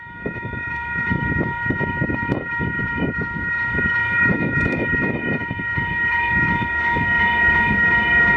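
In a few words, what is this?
train horn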